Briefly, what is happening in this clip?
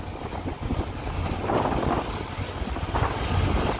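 Diesel-hauled express train running on the line, a steady low rumble with knocks and swells coming and going.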